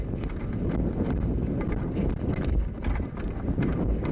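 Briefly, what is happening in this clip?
Hardtail mountain bike descending a dirt forest trail: tyres rumbling over leaves and dirt, with irregular rattling knocks from the bike as it hits bumps.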